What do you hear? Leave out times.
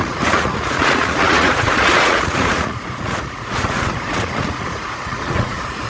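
Wind buffeting the microphone of a vehicle moving along a road, in irregular gusts, over a steady low road-and-engine rumble.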